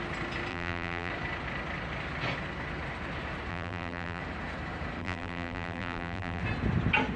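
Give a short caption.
Flatbed truck's diesel engine idling steadily.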